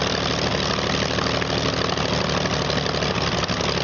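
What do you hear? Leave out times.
Rebuilt Lycoming O-540 six-cylinder opposed aircraft engine running on a test stand with its propeller turning, a loud, steady drone.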